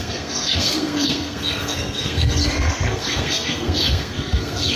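Small birds chirping over and over: short, high chirps, some falling in pitch, scattered throughout, with a few low bumps about two and a half seconds in.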